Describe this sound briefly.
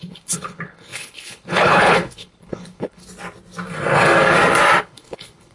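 Small metal clicks and scrapes as gloved hands turn and work a metal seaming roller on its threaded stud under an antique can sealer's cast-iron frame.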